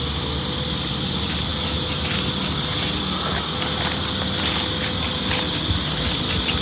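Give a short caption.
Steady, high-pitched chorus of insects chirring without a break.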